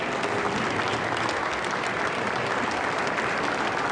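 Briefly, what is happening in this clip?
Audience applause.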